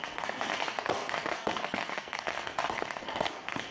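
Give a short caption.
Firecrackers going off in a rapid, continuous crackle of sharp pops, with louder cracks scattered through.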